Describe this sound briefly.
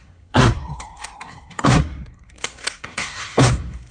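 Rifle shots echoing in an indoor shooting range.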